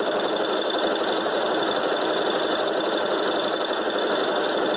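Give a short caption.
Brother FS101 computerized sewing machine sewing a decorative flower stitch.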